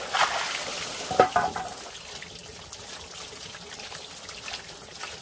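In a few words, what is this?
water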